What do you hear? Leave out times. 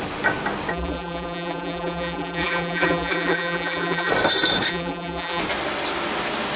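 Metal parts of a hydraulic bottle jack clinking and scraping as the ribbed top nut is set onto the cylinder.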